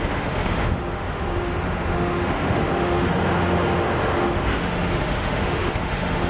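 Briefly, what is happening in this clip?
Pterodactyl Ascender II ultralight's engine and propeller running steadily in flight.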